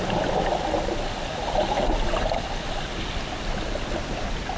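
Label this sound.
water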